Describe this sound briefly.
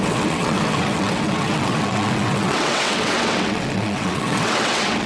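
A 502 big-block Chevrolet V8 on an engine dynamometer, running at a steady speed.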